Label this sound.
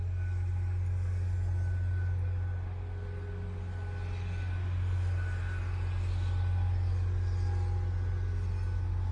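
vehicle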